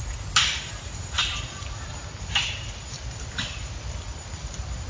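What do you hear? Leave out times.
Forest ambience: a steady high-pitched insect drone over a low rumble, with about ten short sharp clicks and snaps scattered through it.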